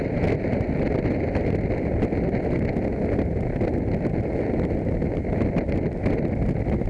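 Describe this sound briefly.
Motorcycle riding at a steady road speed, heard mostly as loud, steady wind rush over a bike-mounted camera's microphone.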